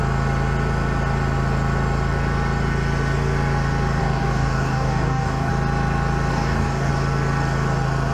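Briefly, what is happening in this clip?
Scag Tiger Cub zero-turn mower's engine running while the mower is driven.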